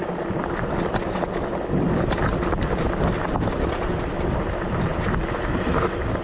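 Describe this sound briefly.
Wind buffeting the microphone and tyres rumbling over rough ground as an ENGWE X24 electric bike rides offroad.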